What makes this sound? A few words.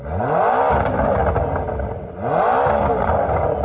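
car exhaust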